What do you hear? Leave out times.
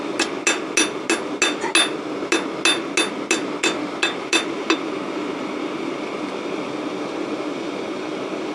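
Ball-pein hammer striking hot steel on a steel-block anvil, forging the bowl of a small spoon from a cut-off spanner.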